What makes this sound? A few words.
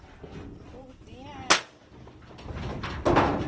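gunshot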